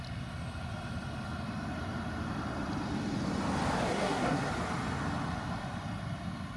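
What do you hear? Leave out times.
Claas Lexion 770 TT combine harvester running under load while threshing rapeseed.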